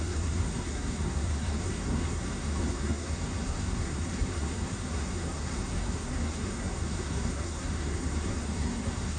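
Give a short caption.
Pink noise test signal played through the PA system for tuning the room's EQ: a steady, even hiss, heaviest in the bass.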